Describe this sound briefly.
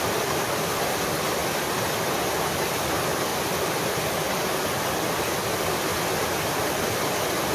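Stream water rushing over a rock ledge into white water, close up: a steady, unbroken rush.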